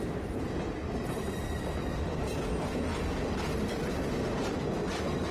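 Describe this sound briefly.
Railroad passenger coaches rolling past close by, their steel wheels clattering over the rail joints.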